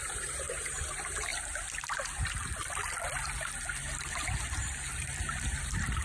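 Shallow rocky creek water trickling and rippling, with a few faint small splashes from a fish held in the current.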